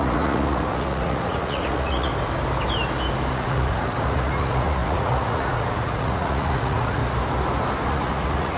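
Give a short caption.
Meadow nature ambience: a steady outdoor background hiss with faint, scattered bird chirps and a few brief insect trills.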